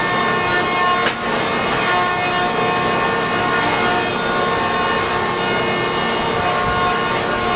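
1976 Newman M68 electric planer running steadily with boards feeding through it, a continuous wood-planing noise with several steady whining tones from the machine. The sound dips briefly about a second in.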